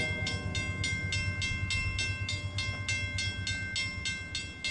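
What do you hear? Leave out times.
Canadian Pacific locomotive horn sounding its crossing signal, two long blasts, a short one and a long one.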